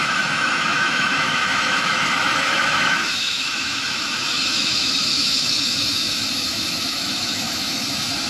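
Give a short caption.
Trauma helicopter (Airbus H135) running on the ground.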